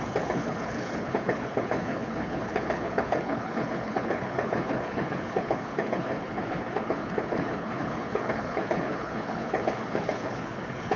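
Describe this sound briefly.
N700-series Shinkansen train pulling out of the station at low speed, heard through window glass: a steady rumble with rapid, irregular clicking as its wheels pass over rail joints and points.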